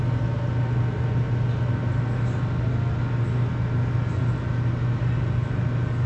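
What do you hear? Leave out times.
A steady low hum that does not change, with faint thin tones above it.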